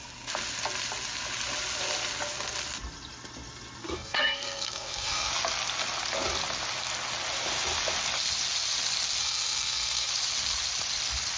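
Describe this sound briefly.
Chopped onion and tomato sizzling steadily in hot oil in a frying pan while being stirred with a wooden spoon, with scattered clicks of the spoon against the pan.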